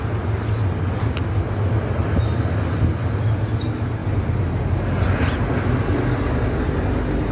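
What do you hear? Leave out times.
Steady road traffic noise with a low engine rumble.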